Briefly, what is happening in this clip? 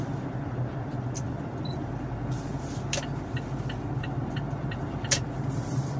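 Steady road and engine noise of a moving car heard from inside the cabin: a constant low hum with tyre rumble.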